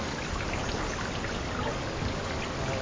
Povoa Dos Leiras Entrance Portugal - PovoaDosLeirasEntrance02
small road in Povoa das Leiras, water is running over the cobblestone road, animals behind the metal doors of the buildings
world listening day